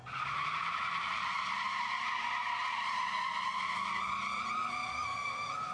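Burnout at the drag-strip starting line: a 2009 Cadillac CTS-V's supercharged V8 revs up as its rear tyres spin, and a loud, steady tyre squeal starts suddenly about a third of half a second in.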